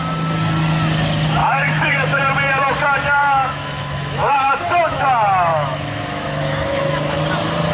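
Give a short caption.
Off-road 4x4 truck engine revving hard and labouring, its pitch rising and falling, as the truck churns through deep mud.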